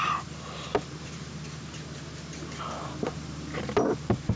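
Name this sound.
mortar and pestle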